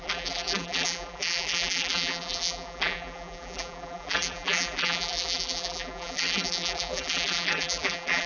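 Chalk writing on a blackboard: irregular runs of quick taps and scratchy strokes, with a short pause a little past the middle.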